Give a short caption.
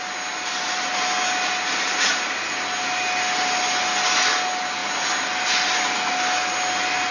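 Corded stick vacuum cleaner running steadily over a laminate floor, a constant whine over its motor and suction noise.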